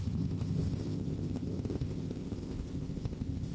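Honda CBX 250 Twister's single-cylinder four-stroke engine, bored out to 330cc, idling steadily through an aftermarket slip-on muffler.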